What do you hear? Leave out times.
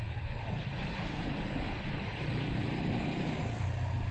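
Motorcycle riding at speed, heard from a camera mounted on the bike or rider: a steady rush of wind over the microphone with the engine's low drone underneath.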